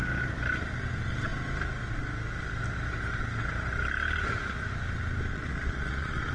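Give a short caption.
ATV engines running at trail-riding speed, a steady low rumble with a constant high whine over it, and a few short knocks from bumps along the way.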